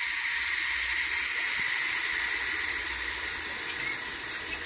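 Steam hissing from the vent valve on a Ninja Foodi Deluxe pressure lid, fading steadily as the last of the pressure escapes: the cooker is nearly done venting.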